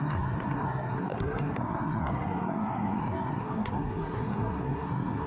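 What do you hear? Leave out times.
Steady road and wind noise of a car driving at speed, heard from inside the car. The noise is heaviest in the low end.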